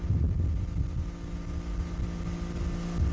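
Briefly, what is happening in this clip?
A 75 hp Chrysler outboard motor runs steadily at towing speed, heard from aboard the boat, with wind buffeting the microphone.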